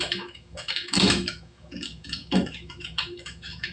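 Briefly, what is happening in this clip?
Screwdriver turning a rusted screw out of a metal faucet handle: a fast, irregular run of small metallic clicks.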